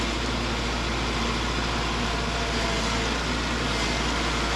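Tractor engine running steadily at a constant speed, a low drone with no change in pitch or level.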